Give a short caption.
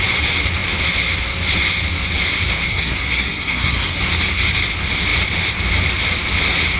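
Motorcycle riding at road speed, heard from a helmet camera: steady engine and wind noise on the microphone.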